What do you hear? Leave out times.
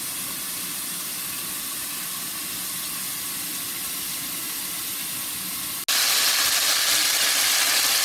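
Chicken tikka pieces sizzling as they fry in a pan.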